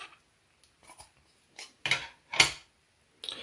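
Light plastic clicks and scrapes from handling the opened plastic case and circuit board of a UNI-T UT658DUAL USB tester: a handful of short, faint sounds, the two loudest just past the middle.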